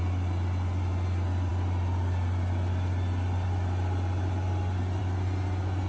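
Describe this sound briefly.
Heavy diesel engines of a wheel loader and a LiuGong 4200 motor grader running steadily under working load.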